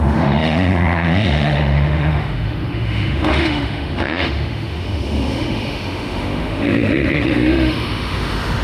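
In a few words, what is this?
motorcycle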